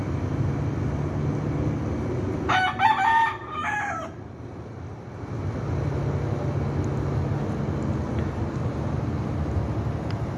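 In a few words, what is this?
rooster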